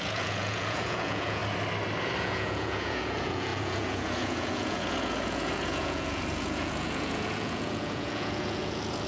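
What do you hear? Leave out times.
Canadian Vickers-built PBY-5A Catalina flying past, its two Pratt & Whitney R-1830 Twin Wasp radial engines and propellers droning steadily and loudly.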